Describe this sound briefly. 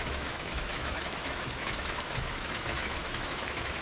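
Heavy rain pouring steadily, a dense patter of drops drumming on a corrugated tin roof.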